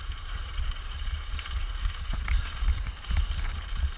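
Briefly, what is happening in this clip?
Mountain bike racing down a rough, rocky trail, heard from a GoPro mounted on the bike or rider: tyres crunching over stones, the bike clattering with constant small knocks, and wind buffeting the microphone as a low rumble.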